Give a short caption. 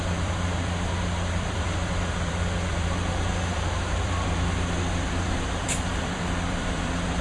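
A JR 383-series electric train standing at a platform, its onboard equipment giving a steady low hum over an even background rumble.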